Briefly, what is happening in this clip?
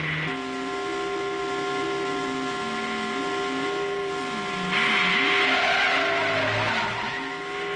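Engines of the chase vehicles running steadily at speed, with stretches of tyre squeal. The pitch of the engine drone changes at each cut between vehicles.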